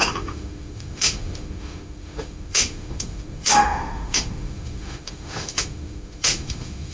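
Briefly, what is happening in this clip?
Firewood burning and crackling: sharp pops come at irregular intervals over a faint low background.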